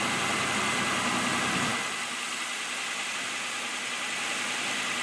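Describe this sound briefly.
2007 Ford Explorer's 4.0-litre single-overhead-cam V6 idling steadily with the hood open, about a minute after a cold start, running smoothly.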